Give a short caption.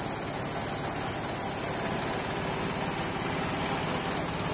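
Hammer mill running steadily, driven by its small single-cylinder diesel engine, with a fast even engine beat under the whirr of the mill while it grinds glass bottles into powder.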